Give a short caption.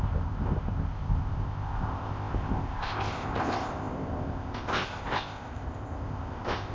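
Steady rumble of wind on a cyclist's helmet camera and road traffic.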